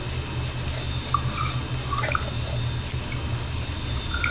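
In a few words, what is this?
writing on paper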